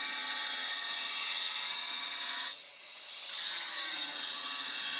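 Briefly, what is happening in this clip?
Angle grinder with a cutoff wheel cutting into a large steel circular saw blade: a loud, steady grinding over the motor's whine, with brief lulls when the wheel eases off the cut.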